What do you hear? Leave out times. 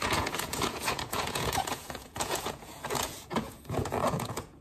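Christmas wrapping paper rustling and crinkling as it is folded and creased around a gift box, with many sharp short crackles and tearing sounds.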